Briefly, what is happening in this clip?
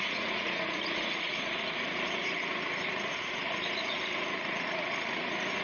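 Go-kart engine heard from on board, its pitch rising and falling as the kart accelerates and slows through the corners, with tyres squealing at times.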